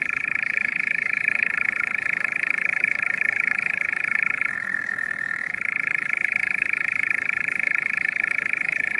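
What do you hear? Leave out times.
European nightjar churring.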